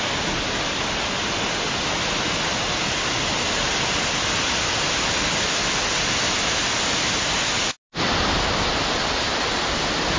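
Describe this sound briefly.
Water cascading down a waterfall: a steady, even rushing hiss with no change in intensity.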